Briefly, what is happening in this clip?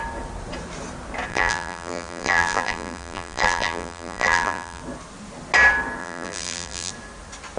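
Sheet-metal quarter-panel repair section worked back and forth through an English wheel.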